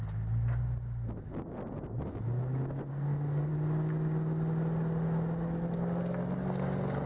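Land Rover Discovery's engine pulling under load in deep mud: steady at first, then after a brief dip and a few knocks about one and a half seconds in, the revs climb slowly.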